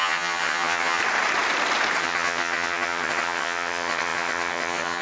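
An audience applauding: many people clapping steadily, dying away near the end.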